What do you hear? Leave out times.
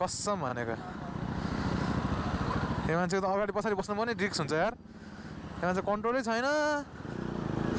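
A motorcycle running in slow traffic, heard from the rider's seat as a steady low engine and road rumble. A person's voice comes in several phrases over it and is the loudest sound.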